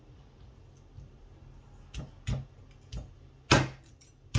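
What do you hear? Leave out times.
Kitchen knife and cleaver chopping a catfish on a thick wooden chopping board: about ten sharp, irregular knocks of the blade on the wood.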